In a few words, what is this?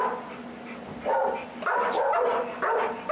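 dog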